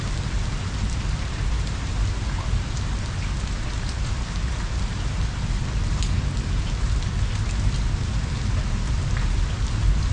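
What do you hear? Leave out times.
Steady heavy rain pattering on the ground and nearby surfaces, with fine drop ticks and a low continuous rumble underneath, from a thunderstorm.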